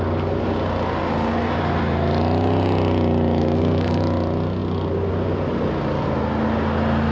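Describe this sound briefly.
Vehicle engine revving: after a quieter stretch.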